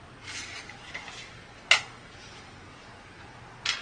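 Light clicks and taps of laser-cut plywood pieces of a miniature wooden book-nook kit being handled and set against each other, with a soft scrape about half a second in. The sharpest click comes about two seconds in, another near the end.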